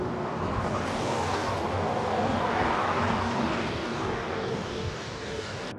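A car passing on a wet road: its tyre hiss swells over a couple of seconds and fades away. Just before the end the sound drops suddenly to a duller, quieter hiss.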